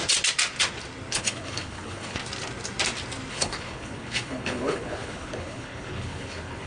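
Snap-off utility knife clicked in a quick run of about six sharp clicks, then a few scattered single clicks over the next few seconds while vinyl wrap is trimmed.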